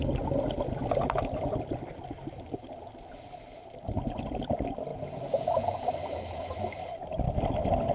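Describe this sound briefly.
Scuba diver's exhaled breath bubbling out of the regulator, heard underwater.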